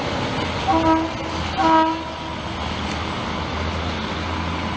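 Horn of an Apolo diesel railcar set sounding two short blasts about a second apart, the second slightly louder, over the steady low rumble of the train running on the rails.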